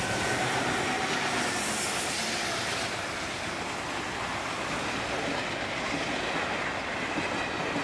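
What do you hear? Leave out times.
Twin WDM2 ALCO diesel-electric locomotives, each with a 16-cylinder ALCO 251 engine, approach under power.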